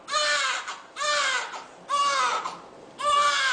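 Newborn baby crying: a run of about five wails, roughly one a second, each rising and then falling in pitch.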